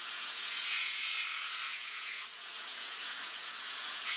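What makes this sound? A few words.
sanding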